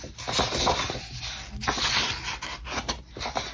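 Paper pages of a hardcover picture book being turned and smoothed flat by hand: soft paper rustling and sliding, with a few light clicks.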